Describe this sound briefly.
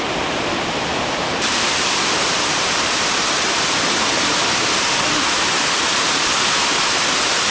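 Steady, loud rush of water from a mountain stream's waterfalls and cascades.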